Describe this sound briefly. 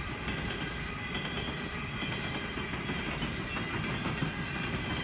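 BNSF ballast train rolling past close by.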